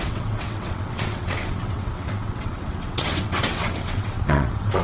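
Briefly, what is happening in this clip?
A few light knocks and thumps over a steady low hum.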